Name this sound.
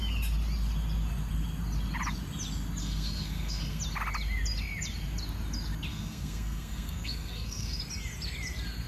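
frog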